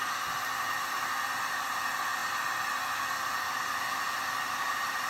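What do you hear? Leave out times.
Heat gun blowing steadily as it shrinks heat-shrink tubing over crimped wire splices.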